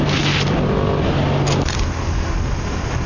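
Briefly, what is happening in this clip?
Motorcycle engine running steadily while riding, with wind noise on the helmet-camera microphone.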